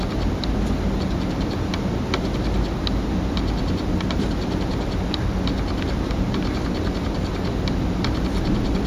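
Quick, irregular light clicks of typing and tapping on an HTC Sensation 4G's touchscreen keyboard, over a faint steady hum.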